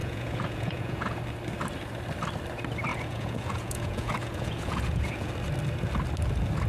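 Horse trotting on a sand arena: hoofbeats at an even rhythm, about two a second, over a low steady hum.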